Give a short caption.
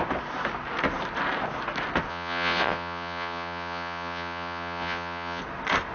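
Metal belt buckle knocking and clinking against the work table as a leather belt is handled.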